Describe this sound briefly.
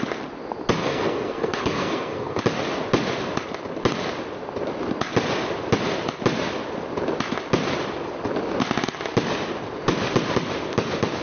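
PXB202C multi-shot firework cake firing.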